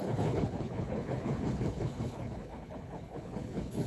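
NJ Transit commuter train's coaches passing close at speed: a steady rumble and rush with the clickety-clack of wheels over the rails.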